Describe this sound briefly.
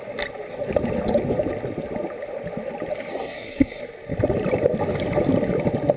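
Scuba regulator exhaust bubbles heard underwater.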